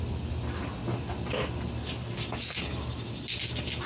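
A few faint, scattered clicks and scuffs of small parts and tools being handled as a person gets down to work under a car, over a steady low hum.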